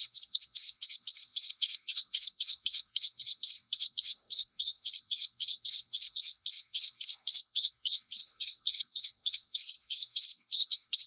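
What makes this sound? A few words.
waterhen chick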